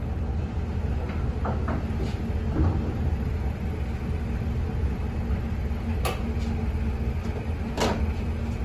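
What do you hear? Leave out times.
A handful of sharp clicks and knocks from snowplow wiring connectors and mount hardware being handled.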